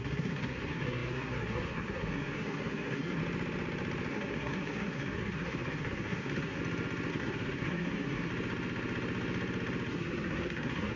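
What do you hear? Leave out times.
Saw bench's small air-cooled diesel engine running steadily off load, the cut just finished.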